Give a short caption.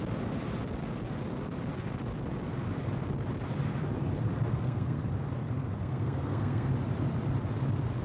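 Falcon 9 first stage's nine Merlin 1D engines at full power during ascent.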